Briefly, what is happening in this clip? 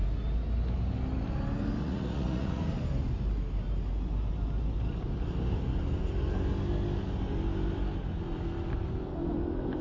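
Ride noise from an electric scooter in city traffic: a steady low rumble of wind and road noise.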